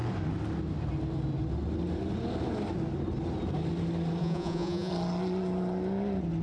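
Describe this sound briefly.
Tuff truck's engine revving hard and easing off again and again, its pitch rising and falling repeatedly under load.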